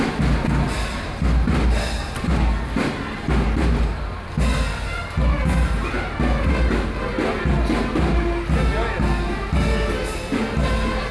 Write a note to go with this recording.
Road corner, Festival, Traffic Sound, Sony PCM D50+ Soundman OKM II